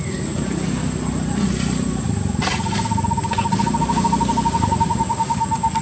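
An insect trilling: a steady, rapidly pulsed, single-pitched call that starts a little under halfway in and keeps going, over a low outdoor rumble.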